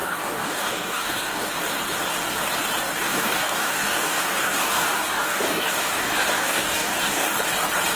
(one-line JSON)
{"title": "Utena, Lithuania, after the rain", "date": "2022-08-06 14:15:00", "description": "Heavy rain is over. Some gurgling waters in the grass, probably rain-well...like previous recording, this is done with Sennheaiser ambeo headset", "latitude": "55.50", "longitude": "25.59", "altitude": "107", "timezone": "Europe/Vilnius"}